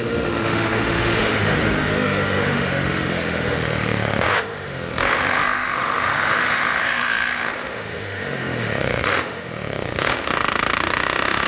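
Honda Titan 150's single-cylinder four-stroke engine running loud through a straight-through exhaust pipe while being ridden. The revs climb and fall, and the sound drops away briefly twice, about four and nine seconds in.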